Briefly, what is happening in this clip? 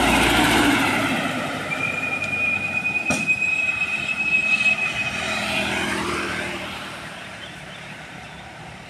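Trucks driving past on a highway.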